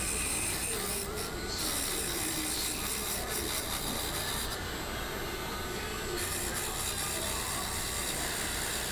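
A Dremel Lite cordless rotary tool runs with a buffing wheel pressed against the bare diecast metal body of a toy car, a steady rubbing as the stripped metal is polished.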